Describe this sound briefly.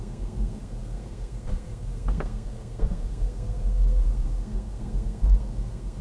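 Car cabin noise while driving.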